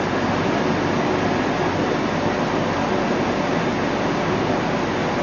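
1999 Jeep Wrangler's 4.0-litre inline-six idling steadily just after start-up on fresh oil, building oil pressure; heard from inside the cab.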